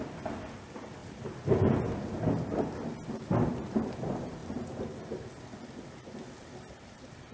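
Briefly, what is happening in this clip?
Thunder rolling over steady rain: three heavy rumbles.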